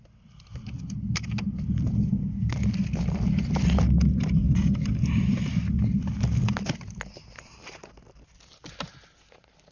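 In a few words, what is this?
plastic handling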